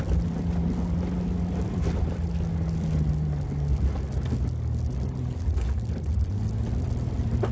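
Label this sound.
vehicle engine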